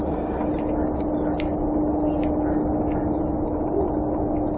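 Steady low background noise with a faint continuous hum and a few faint ticks.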